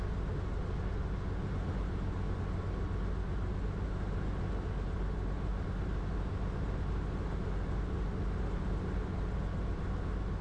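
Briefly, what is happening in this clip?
Hughes 269 light piston helicopter in cruise flight, heard from inside its cockpit: the engine and rotors make a loud, steady drone, heaviest in the low end.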